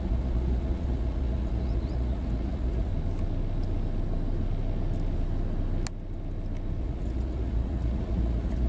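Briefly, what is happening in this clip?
Steady low hum of road traffic under a bridge.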